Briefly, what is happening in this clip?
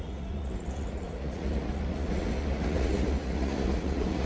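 Elevated subway train passing along the tracks overhead.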